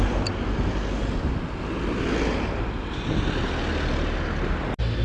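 Wind rushing over a bike-mounted camera at speed, with a car's engine and tyres running close alongside. The sound cuts out abruptly for an instant near the end.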